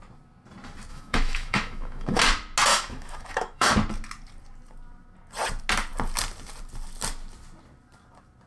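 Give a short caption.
An Upper Deck The Cup hockey card tin being unwrapped and opened by hand: packaging tearing and crinkling, with irregular knocks, scrapes and clanks of the metal tin and its lid.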